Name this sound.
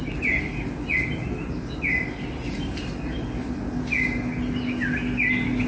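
bird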